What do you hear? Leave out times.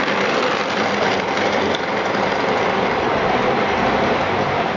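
Model train running on its track.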